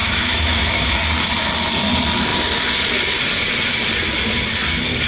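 Battery-powered toy train's motor and gears whirring steadily as it runs along plastic track, cutting off suddenly near the end.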